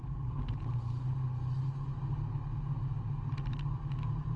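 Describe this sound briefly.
ATV engine running steadily under way, heard from the machine itself, with occasional short knocks and rattles from the rough trail.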